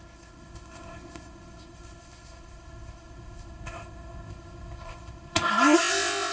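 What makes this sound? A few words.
vacuum cleaner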